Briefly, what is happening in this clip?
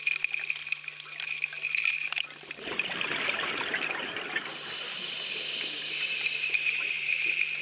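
Underwater rushing and gurgling of a water dredge running as it sucks up sediment from the seabed, with a steady low hum under it. The sound shifts abruptly a few times.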